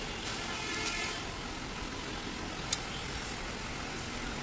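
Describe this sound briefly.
Steady low background rumble, with a few light clicks of metal valve lifter buckets being handled and set into the cylinder head.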